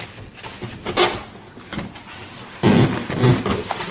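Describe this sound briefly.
Bubble wrap and plastic packaging rustling and crinkling as it is pulled about inside a cardboard box.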